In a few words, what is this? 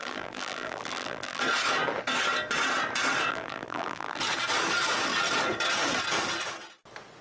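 snow shovel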